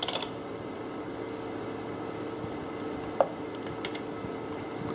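Steady low background machine hum carrying a couple of faint steady tones. There are a few light clicks near the start and one short squeak about three and a half seconds in, from a compression tester's gauge and hose being handled on the engine's valve cover.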